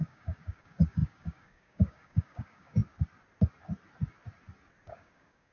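Stylus tapping and dragging on a tablet screen while handwriting numbers: a quick, irregular string of soft, dull thuds, about three or four a second.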